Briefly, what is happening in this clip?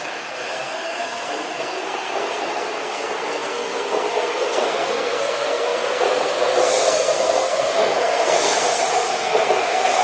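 Taipei Metro C381 train accelerating away from the platform.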